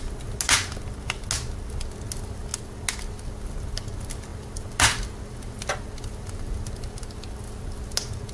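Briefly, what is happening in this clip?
Wood fire burning in a fireplace: sharp crackles and pops from the logs at irregular intervals.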